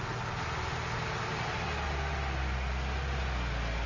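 Ashok Leyland truck's diesel engine labouring as the loaded truck climbs a steep dirt slope, its low hum growing louder about halfway through as it draws near.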